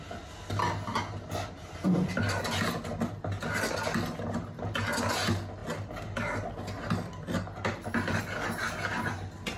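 Steel spoon stirring cubed potatoes and black-eyed peas through thick masala in a metal pot, scraping against the pot in repeated strokes. There is one sharp knock about one and a half seconds in.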